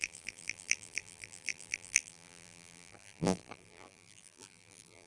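Pliers and the steel pedal assembly of a 1969 VW Beetle being handled while the pivot pin is fitted. A run of light clicks, about four a second, lasts for the first two seconds. A single thump comes about three and a half seconds in, followed by faint handling noises.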